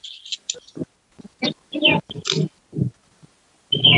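A few faint, short voice-like sounds, grunts or murmurs picked up over an open call microphone, with small brief noises between them.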